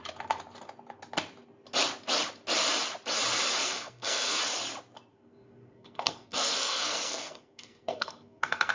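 Small electric food chopper pulsed to chop onion: a few short bursts, then longer runs of about a second each, with the blades and onion pieces rattling in the plastic bowl. Clicks of the motor top and bowl being handled come before and after the runs.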